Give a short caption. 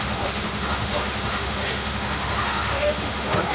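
Backhoe loader's diesel engine running steadily while its bucket bashes a burnt-out car body, with several loud crashes of crumpling metal at irregular intervals.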